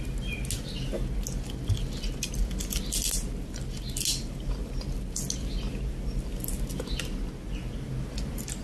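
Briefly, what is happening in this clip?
Cooked shrimp being peeled by hand and eaten close to the microphone: irregular crackling clicks of the shells being pulled off, with chewing.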